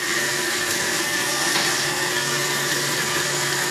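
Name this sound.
stand mixer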